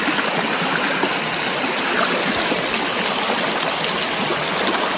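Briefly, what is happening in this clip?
Small rocky mountain creek rushing and splashing over stones in a steady wash of water, heard from right beside it.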